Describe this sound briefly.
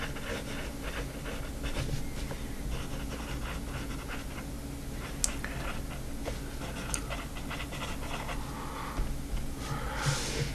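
Medium steel nib of a Lamy Vista fountain pen scratching faintly across lined notebook paper as a line of cursive is written.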